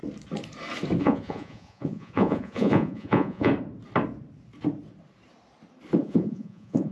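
A wooden track strip being handled and set against wooden 2x4 framing: a string of irregular wooden knocks and clunks, about a dozen.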